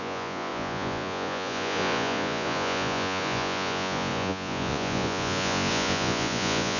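Steady rushing noise of wind and waves, with a brief click about four seconds in.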